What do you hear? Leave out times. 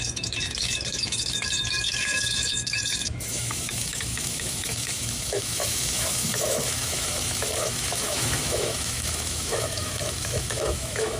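Oil crackling and spitting in a hot wok.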